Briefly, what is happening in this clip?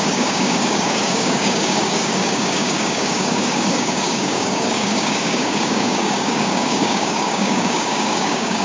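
Steady rushing noise of freight wagons rolling past on the rails, even in level throughout with no horn.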